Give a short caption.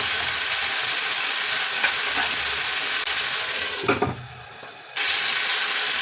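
Chicken pieces in a yogurt-based marinade sizzling steadily in a non-stick frying pan.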